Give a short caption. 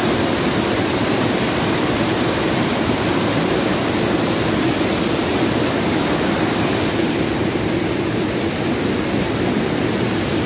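Water pouring over the lip of a low concrete dam and rushing down over boulders.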